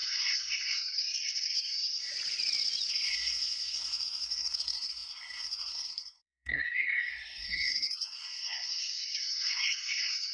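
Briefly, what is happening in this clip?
Nature ambience of insects trilling steadily with small birds chirping over them.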